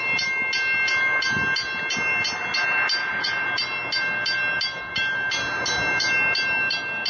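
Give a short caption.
Viscose Company 0-4-0 steam locomotive No. 6 approaching with a steady, evenly repeating beat.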